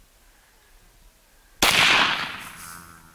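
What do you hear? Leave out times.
A single big-game rifle shot at a wounded Cape buffalo.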